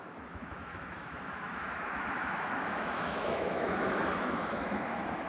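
A steady rushing noise that swells gradually, peaking about four seconds in and easing slightly afterwards.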